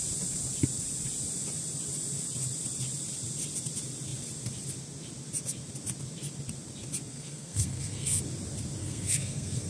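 Metal crochet hook working yarn: faint scratchy rustles and light ticks from about two and a half seconds in, over a steady high hiss.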